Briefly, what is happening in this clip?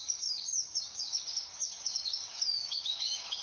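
A caged white-eye (pleci dabu) singing non-stop.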